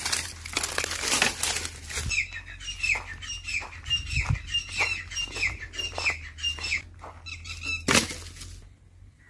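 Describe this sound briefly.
Dry twigs snapping and dry leaves crackling as sticks are handled and laid for a small campfire, in many short sharp clicks.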